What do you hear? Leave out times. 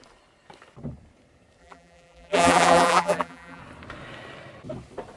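Car tyre rolling over and crushing objects on asphalt.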